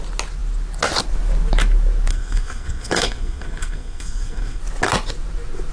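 Tarot cards being drawn from a deck and laid down on a table: three sharp card slaps about two seconds apart, with quieter card handling and rustling between.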